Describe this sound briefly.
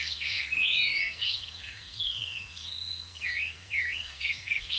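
Many small birds chirping and twittering together, with short, quick, overlapping calls throughout.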